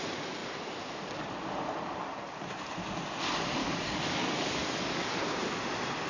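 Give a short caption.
Small sea waves breaking and washing over a shingle beach.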